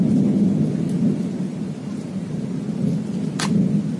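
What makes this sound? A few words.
thunder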